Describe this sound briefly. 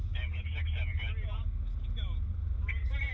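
Fire rescue truck (2002 Pierce Lance) driving, its engine and road noise making a steady heavy rumble.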